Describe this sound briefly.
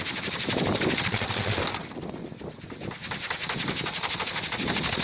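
Large kolecer, a wooden wind-driven propeller on a bamboo pole, spinning fast and giving a loud rumbling whir with a rapid, even pulse from its blade.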